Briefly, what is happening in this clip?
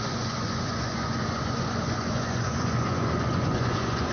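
Belt-driven threshing machine running at a steady speed, its pulleys, V-belts and drum turning, with a constant high hum over the machinery noise.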